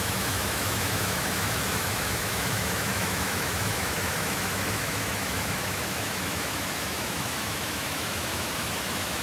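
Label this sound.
waterfall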